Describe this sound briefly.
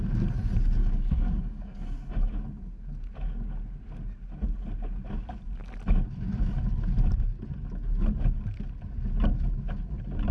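Wind buffeting the microphone on an Optimist-type sailing dinghy as it sails through chop, with water rushing past the hull and frequent short slaps and knocks as it meets the waves.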